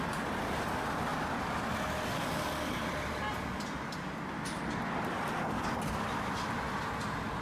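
City street traffic: cars driving past on the road, a steady rush of engine and tyre noise. A short sharp clack comes about five and a half seconds in.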